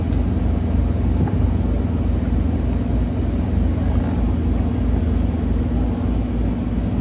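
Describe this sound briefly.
A steady low mechanical hum with a rumble underneath, unchanging throughout.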